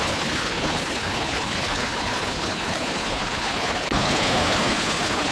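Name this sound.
waterfall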